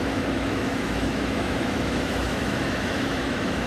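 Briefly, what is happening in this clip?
Boeing 737-800 taxiing at a distance, its CFM56 jet engines at idle: a steady hum over a low rumble.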